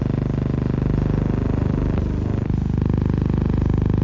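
Steady low electrical hum with a buzzing edge: the background noise of a silent film's transfer, not sound from the scene. Two faint clicks come a little past two seconds in.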